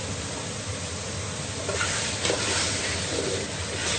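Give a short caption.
A metal spoon stirring chicken liver masala in an aluminium pot.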